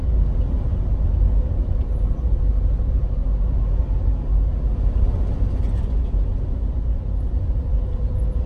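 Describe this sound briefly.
Steady low rumble of a vehicle on the move, heard from inside its cab, with a constant droning hum over it.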